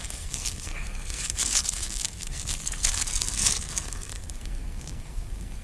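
Irregular crinkling and crackling of packaging being handled.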